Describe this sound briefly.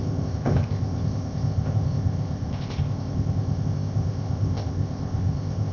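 Steady low electrical hum of room tone.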